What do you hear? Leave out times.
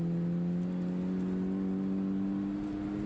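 VW Golf Mk5 GTI's turbocharged 2.0-litre four-cylinder engine heard from inside the cabin, pulling at high revs under hard acceleration. The pitch drops abruptly at upshifts a few times, with brief lifts off the throttle between them.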